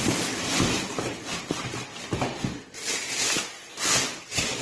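Rustling and handling noise with several light knocks, irregular and broken up, as a pair of shoes is handled and packed back into its shoebox.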